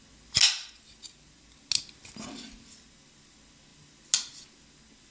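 Morgan Koens Keen Bowie folding knife's blade being opened and closed on its freshly reassembled pivot. There is a sharp metallic click about half a second in, a softer tick near two seconds, and another sharp click about four seconds in.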